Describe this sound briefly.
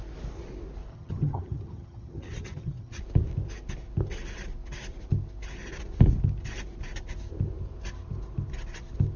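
Marker pen writing on a wall board.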